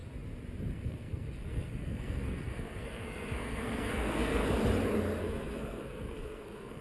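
Wind rushing over a helmet-mounted action camera's microphone while a bicycle rolls along a paved road, with a low steady rumble. The rush swells to its loudest about four and a half seconds in, then eases off.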